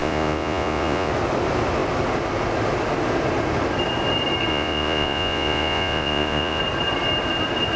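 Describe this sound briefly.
Electric traction motors of a Line 15 monorail train (Bombardier Innovia Monorail 300) whining over a steady rushing noise.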